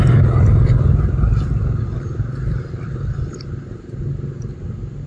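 A motor vehicle's engine passing close by and fading away over several seconds, leaving only a faint low rumble near the end.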